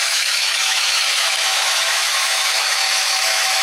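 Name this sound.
wood lathe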